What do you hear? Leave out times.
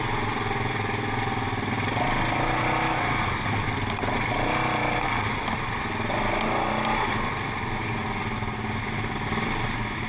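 ATV engine running at varying throttle while the quad is ridden over a bumpy, muddy trail.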